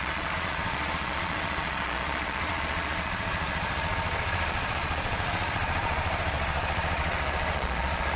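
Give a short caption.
2013 Kawasaki Ninja 300 SE's parallel-twin engine idling steadily, just after being started.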